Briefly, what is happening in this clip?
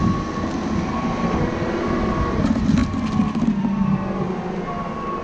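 Cat 926M wheel loader's diesel engine running and revving up and down as it works the snow plow.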